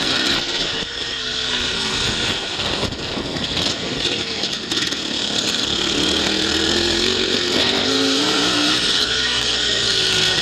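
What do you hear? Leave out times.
Twinshock classic motocross bike's engine revving up and falling back over and over as it is raced round a dirt track, heard from on the bike.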